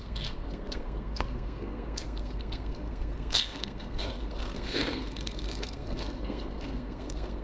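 A person biting into and chewing a crisp, deep-fried pastry close to a clip-on microphone: several sharp crunches between quieter chewing, the loudest a little under three and a half seconds in.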